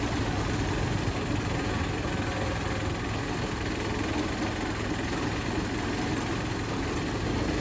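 Motor-driven sugarcane juice press running steadily, its rollers crushing cane stalks as they are fed back through.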